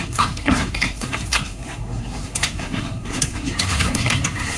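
Close crunchy chewing and biting of raw vegetables such as cabbage and long beans: irregular crisp crunches a few times a second, with one sharper knock near the end.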